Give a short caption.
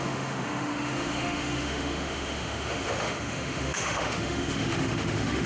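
Excavator with a demolition grab working through brick rubble.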